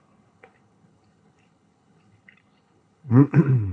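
Stout poured from a can into a tilted glass, almost inaudible apart from a couple of faint clicks. Near the end a man clears his throat loudly.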